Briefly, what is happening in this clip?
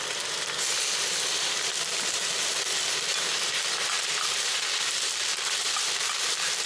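Egg fried rice sizzling in a hot wok, stirred and scraped with a ladle, with many small clicks of the ladle against the wok over a steady frying hiss.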